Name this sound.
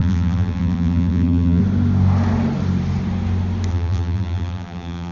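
motor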